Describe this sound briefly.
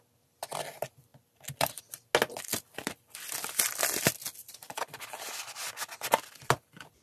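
Clear plastic shrink-wrap on a small cardboard box being slit with a hobby knife and peeled off.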